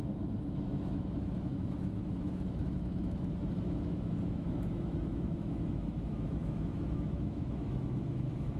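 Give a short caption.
Cabin noise of a Boeing 737-800 rolling on the ground after landing: a steady low rumble from its CFM56-7B engines and wheels.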